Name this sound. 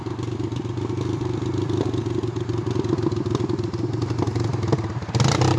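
ATV engine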